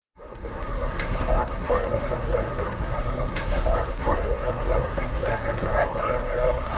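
Dogs barking repeatedly over the low, steady rumble of a vehicle, heard from inside its cabin. Near the end the rumble drops away and the barking becomes louder and closer.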